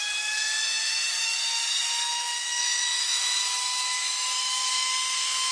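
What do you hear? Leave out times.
General Electric 9-inch DC electric motor (an early Bradley GTE motor with a steel end bell) running free with no load on 12 volts.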